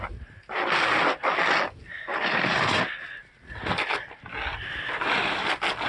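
Snow rake scraping wet snow off a flat patio roof, about half a dozen long irregular scraping strokes as clumps of snow are pushed and slide off the roof edge.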